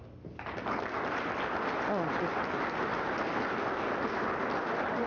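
Audience applauding, starting about half a second in and holding steady before tailing off at the end.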